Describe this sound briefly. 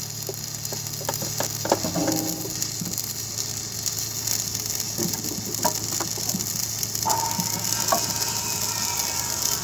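Stick (SMAW) welding arc burning on a 6013 electrode at about 150 amps.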